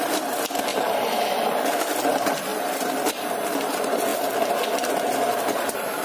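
Electric hand blender running steadily in a steel bowl of mango, milk and ice cubes. Irregular clicks and clatter come from the ice knocking against the blade and bowl as it is crushed.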